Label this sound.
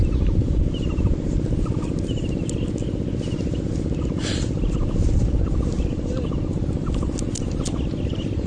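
bird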